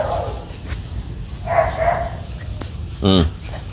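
Hmong bobtail puppies giving two short cries as they wrestle in play, one at the start and one about two seconds in. A man's voice says a brief word near the end.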